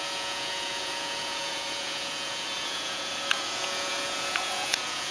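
Roomba robot vacuum running on carpet, a steady whir of motor and brushes with a faint whine. Three sharp clicks come in the second half.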